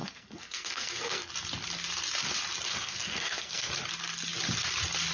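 Light crinkling and rustling of small plastic bags of diamond painting drills being handled and shuffled.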